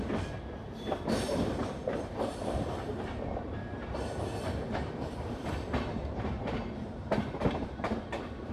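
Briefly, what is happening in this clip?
Passenger express train running along the line: a steady rumble of the coaches with wheels clacking over rail joints.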